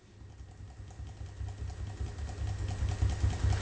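An HP laptop powering up: a low hum that grows steadily louder, with faint quick taps as the F11 key is pressed over and over.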